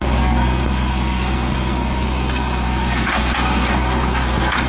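A JCB 3DX backhoe loader's diesel engine runs steadily while it works. From about three seconds in there are a few short sharp knocks as soil drops from the bucket into a steel tractor trolley.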